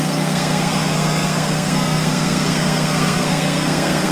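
Steady drone of a generator running, an even hum that does not change.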